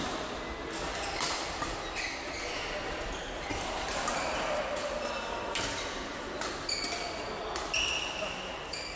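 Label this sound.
badminton racket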